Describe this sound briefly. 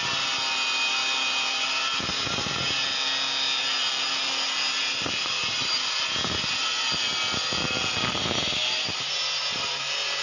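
ENKA Slim (LY-S1004) 4-inch angle grinder cutting through 5 mm-thick iron with a thin cut-off disc.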